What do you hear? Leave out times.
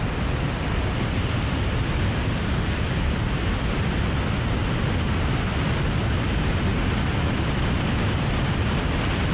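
Loud, steady rushing of a huge whitewater cascade on the Rio Pascua, an even noise with a deep low rumble and no let-up.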